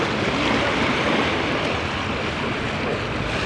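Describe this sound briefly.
Surf washing onto a sandy beach.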